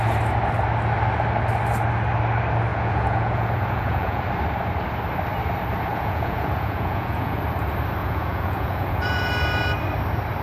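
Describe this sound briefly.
Diesel locomotive leading an intermodal freight train, a steady low rumble growing slightly louder as it approaches.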